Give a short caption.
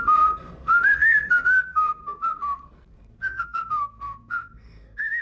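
A person whistling a tune.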